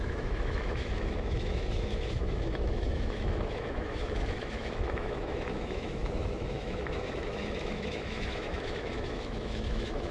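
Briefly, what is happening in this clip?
Wind rushing over the microphone and a tyre rolling over wet gravel as a one-wheeled electric board rides a trail.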